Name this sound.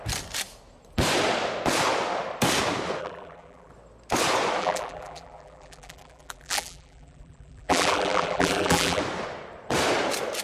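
shotgun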